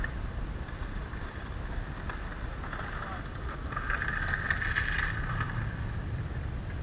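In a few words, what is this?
tennis racket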